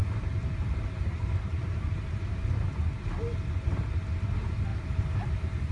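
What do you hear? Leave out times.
Steady low rumble heard inside the cabin of a Boeing 777-200ER during its landing rollout: the wheels on the runway and the engines as the airliner slows with its spoilers up. A faint steady tone sits above the rumble.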